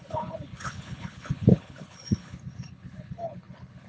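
Brief muffled voice sounds, then two dull thumps about half a second apart near the middle, over a low, fast, steady pulsing hum.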